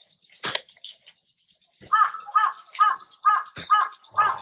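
A single sharp strike just under a second in, then an animal calling six times in quick succession, about two short pitched calls a second.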